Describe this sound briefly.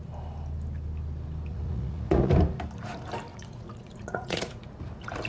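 Hands rinsing small whole mackerel scad in a plastic basin of water: swishing and splashing with drips.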